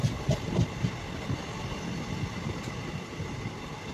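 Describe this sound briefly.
Indian Railways passenger train running along the track, heard from the coach: a steady rumble of wheels on rail, broken by irregular knocks and clacks.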